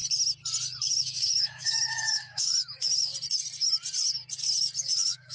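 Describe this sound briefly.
Nestlings begging for food.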